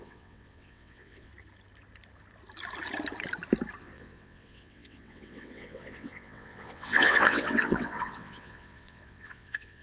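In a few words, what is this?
aquarium water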